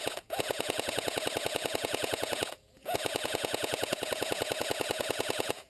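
Airsoft electric rifle firing on full auto, a fast, even rattle of shots from its cycling gearbox, in long bursts broken by three brief pauses.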